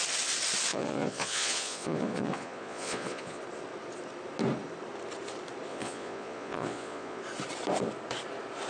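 Plastic shopping bag rustling and crinkling for about the first two seconds, then a handful of short knocks and clicks as a jar and other items are handled and set down on a hard tabletop.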